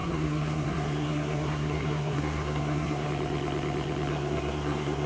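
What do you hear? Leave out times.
Mercedes-Benz C63 AMG's 6.2-litre M156 V8 starting up: a short crank.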